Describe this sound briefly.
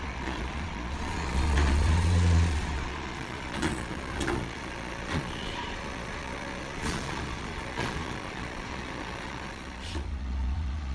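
Diesel engine of an Iveco side-loader garbage truck running as the truck moves along the street.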